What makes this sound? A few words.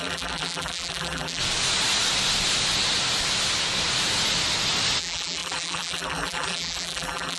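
wind and rain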